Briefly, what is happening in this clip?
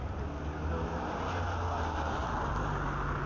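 A car driving past.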